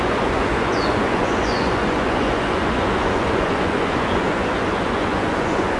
100台灣台北市中正區汀州路三段230巷18弄2號 - 風吹落葉
寶藏巖下停車場草地
風吹落葉
post by YiChin